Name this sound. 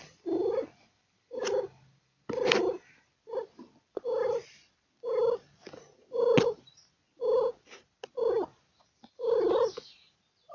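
cat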